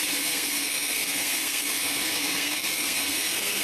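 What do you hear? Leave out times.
Band sawmill machinery running steadily, a loud even motor hum and whir with the blade not cutting.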